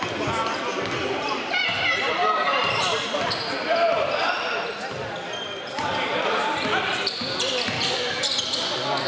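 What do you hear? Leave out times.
Basketball being dribbled on a hardwood gym floor amid the voices of players and spectators, echoing in the gym.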